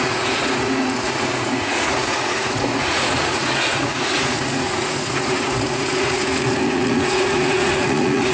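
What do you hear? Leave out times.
Vacmaster shop vac running with a steady hum, its hose nozzle sucking dried chicken droppings off a coop ledge, with occasional faint ticks.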